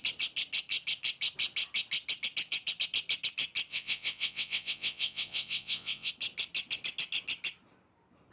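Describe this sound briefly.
Fischer's lovebird giving ngekek, its long rapid chattering trill of evenly spaced high notes run together without pause.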